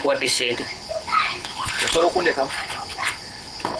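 Mainly speech: men talking, in short bursts, with other voices faintly behind them.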